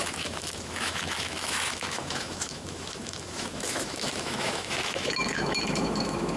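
Paper napkin crinkling and rustling as it is peeled off a tortilla wrap and crumpled up. Near the end a glass clinks once with a short ringing tone.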